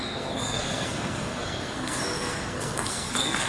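Room noise of a table tennis playing hall, with a few brief, high-pitched squeaks scattered through it.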